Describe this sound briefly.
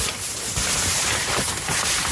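Nylon sleeping bag rustling as it is handled.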